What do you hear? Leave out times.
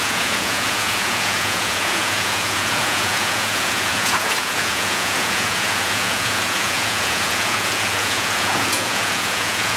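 Steady rush of running, splashing water, with a couple of faint clicks.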